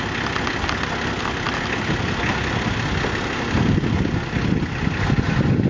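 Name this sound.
truck engine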